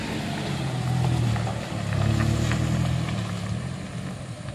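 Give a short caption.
A Toyota MPV driving past on a loose gravel road.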